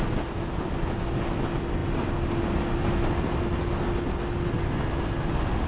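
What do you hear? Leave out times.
Yamaha YZF-R6 600cc inline-four engine running at high revs at freeway speed, its pitch nearly steady with small shifts as the throttle changes, under heavy wind rush on the microphone.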